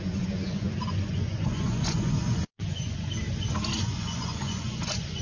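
Safari jeep's engine idling steadily, with a few faint clicks over it; the sound drops out for a moment near the middle.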